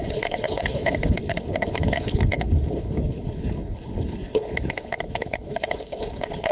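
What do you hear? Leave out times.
Mountain bike riding a dirt forest trail: tyres rolling over dirt and roots, the bike rattling and clattering, with many sharp clicks and knocks.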